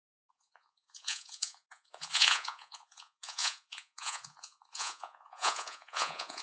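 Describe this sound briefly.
Foil wrapper of a pack of baseball trading cards being torn open and crinkled by hand.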